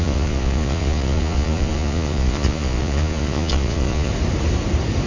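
Steady light rainfall over a deep, even low rush, with a few sharp drip ticks about halfway through.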